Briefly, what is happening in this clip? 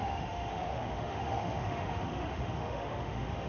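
JR West 223 series 5500-subseries electric train with Mitsubishi traction equipment running, heard from inside the car.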